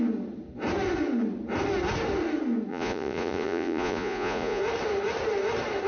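BMW S1000RR inline-four revved through an aftermarket Arrow exhaust: four sharp throttle blips, each falling back, then revs held and wavering for about three seconds before sinking back near the end.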